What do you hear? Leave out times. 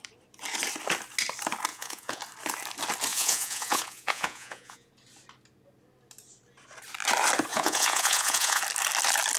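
2021-22 Upper Deck Ice hockey card packs torn open by hand: the wrappers crinkle and tear in three long stretches, with small clicks between them.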